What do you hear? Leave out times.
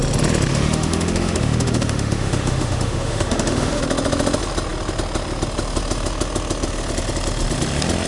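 Enduro dirt bike engine running while ridden at low speed, heard from on the bike.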